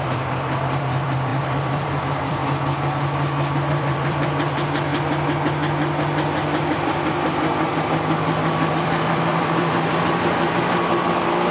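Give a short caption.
Pro stock pulling tractor's turbocharged diesel engine running at a fast idle with a steady drone.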